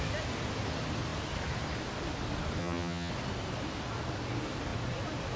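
Steady, even rushing noise with faint voices beneath it.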